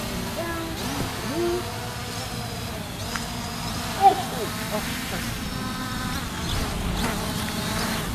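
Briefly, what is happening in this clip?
Small camera quadcopter drone's propellers buzzing steadily as it flies low, the pitch shifting as it manoeuvres and dropping away as it is brought down to land.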